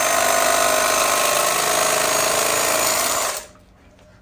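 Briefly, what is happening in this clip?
An old electric carving knife running.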